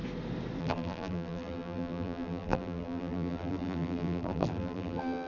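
A car rolling slowly at low speed, heard from inside the cabin as a steady low hum, with a few sharp clicks at intervals of a second or two.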